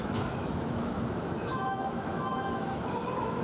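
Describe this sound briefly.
Steady running noise of an Indian Railways express train, heard from aboard a passenger coach as it rolls into a station: a continuous rumble and rattle with no clear wheel-beat.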